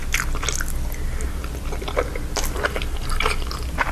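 Close-miked chewing of a soft boiled dumpling: quiet wet mouth clicks and smacks, scattered and irregular, with one sharper click about two and a half seconds in.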